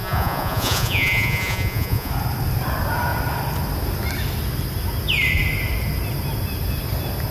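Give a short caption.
Birds calling.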